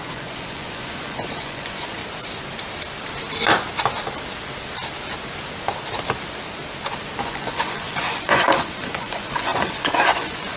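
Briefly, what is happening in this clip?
Scattered light clicks, taps and rubbing as small standoffs are hand-twisted into a carbon fibre quadcopter frame and the frame plate is handled.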